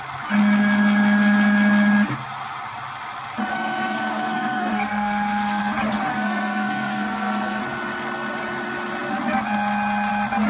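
Stepper motors of a CNC drawing machine whining in steady tones as the pen is moved, the pitch switching every second or two as the moves change; the loudest stretch comes about half a second in and lasts under two seconds.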